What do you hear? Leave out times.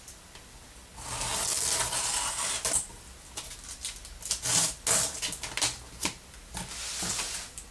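Boxes and computer parts being moved around and set down on a workbench.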